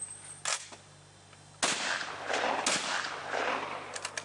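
Two shotgun shots about a second apart, each followed by a long rolling echo, with a sharp click shortly before the first shot.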